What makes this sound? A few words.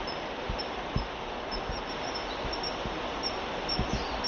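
bird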